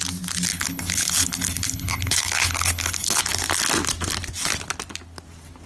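Foil wrapper of a Donruss Optic basketball card pack crinkled and torn open by hand: a dense run of crackles and rips that peaks in the middle and dies away about five seconds in.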